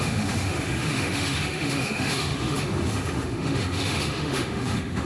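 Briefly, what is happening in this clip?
Red Keikyu electric commuter trains passing close by, wheels running over the rails with a steady rumble and several sharp clacks from the rail joints.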